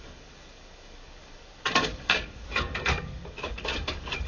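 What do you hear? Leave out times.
Knocks and metallic clanks of square steel tubes being handled and set into their sockets on a steel sawmill carriage.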